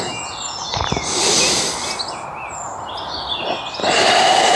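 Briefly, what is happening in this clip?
A person breathing deeply and audibly in a steady, paced rhythm.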